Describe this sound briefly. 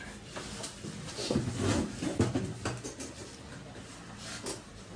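Irregular knocks, clicks and light metallic clatter from aluminium frame rails and wall panels being handled and fitted.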